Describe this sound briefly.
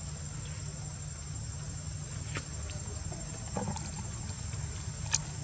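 Insects keep up a steady high-pitched drone over a low steady rumble, with a few short faint clicks scattered through it.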